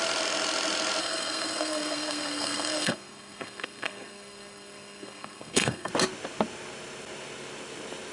Sound effects > Objects / House appliances
Cassette Tape Player Sounds
Realistic CTR-70 tape recorder/player, recorded pressing various buttons and using various functions through a Shure sm7b going into an audient evo 4. minor compression and EQ was applied.